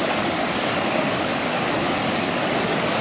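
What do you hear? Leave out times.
Floodwater from an overflowing reservoir rushing and churning over its spillway in white water, a steady, loud rushing noise.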